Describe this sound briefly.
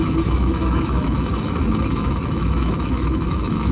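1930s Silex vacuum siphon coffee maker brewing on its electric burner: water boiling in the lower glass bowl and bubbling up through the coffee in the upper bowl, a steady low rumble with scattered small ticks.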